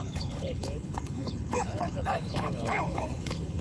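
Footsteps on a concrete road, a series of light knocks, with faint distant voices and a low steady outdoor rumble.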